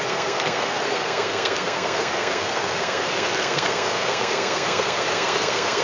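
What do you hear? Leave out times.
The River Heddon, a shallow river, rushing and splashing over pebbles and boulders in small cascades: a steady rush of running water.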